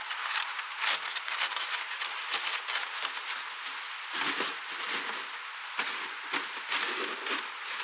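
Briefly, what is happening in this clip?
Irregular scraping and clicking as sections of a metal wood-stove chimney pipe are handled, pulled out and fitted together by gloved hands on snow.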